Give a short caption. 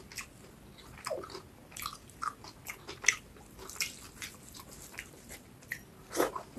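Close-miked chewing of a mouthful of rice and fish curry.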